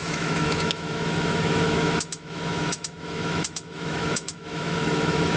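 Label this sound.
oven igniter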